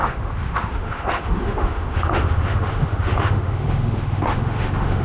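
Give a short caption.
Outdoor street sound on a walk along a dirt road: footsteps crunching on the ground.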